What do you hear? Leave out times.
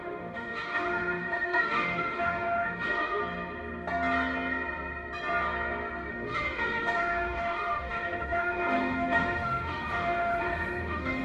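Four swinging church bells, numbers II (F3), IV (B-flat3), V (C4) and VI of a six-bell Tyrolean-style ring, pealing together, their strokes overlapping in a continuous irregular clangour with long ringing tails.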